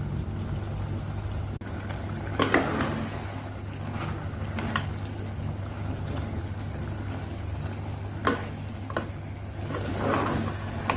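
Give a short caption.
A metal spoon scrapes and clinks against a metal pot as chunks of beef in thick gravy are stirred, in scattered short strokes over the first two-thirds. Underneath, the curry sizzles and simmers over the flame with a steady low hum.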